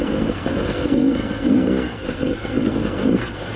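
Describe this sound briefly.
Hard enduro motorcycle engine running hard under constant throttle changes while riding off-road, its note rising and falling again and again, with some clatter.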